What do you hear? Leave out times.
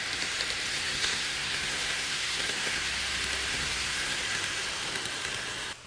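N gauge model of a 103 series electric train running along the layout track, giving a steady high whirring hiss of motor and wheels on rail.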